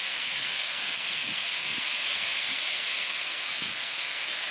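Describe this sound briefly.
Heavy rain pouring down steadily onto a parking lot and parked cars: a dense, even hiss.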